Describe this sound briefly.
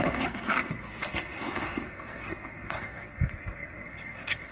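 Cardboard packaging handled by hand: box flaps folded back and a boxed smartwatch slid out, giving scattered clicks, knocks and rustles.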